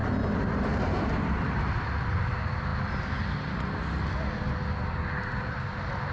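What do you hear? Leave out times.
Radio-control model airplane flying overhead.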